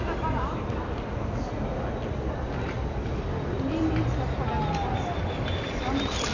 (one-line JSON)
{"title": "Berlin: Vermessungspunkt Maybachufer / Bürknerstraße - Klangvermessung Kreuzkölln ::: 27.06.2010 ::: 01:31", "date": "2010-06-27 01:31:00", "latitude": "52.49", "longitude": "13.43", "altitude": "39", "timezone": "Europe/Berlin"}